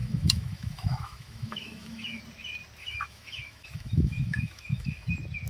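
A small bird chirping in short repeated notes, settling into an even run of chirps near the end, over dull low thumps and rumbles that are the loudest sounds, mostly at the start and again about three and a half seconds in.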